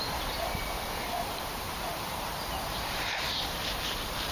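Fingers scraping and crumbling damp soil around a buried coin, one brief scratchy rustle about three and a half seconds in, over a quiet outdoor background.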